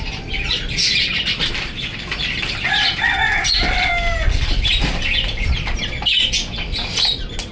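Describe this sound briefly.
Birds chirping and calling over many short scrapes and knocks as soil and gravel are packed by hand into a plastic bucket around a dry branch.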